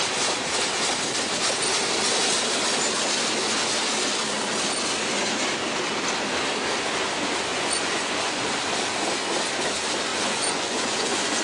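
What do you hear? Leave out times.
Loaded coal hopper cars of a slow freight train rolling past with continuous wheel-on-rail noise.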